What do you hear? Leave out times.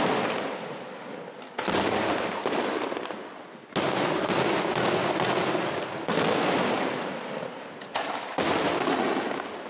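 Aerial fireworks shells bursting high overhead in rapid volleys of sharp bangs.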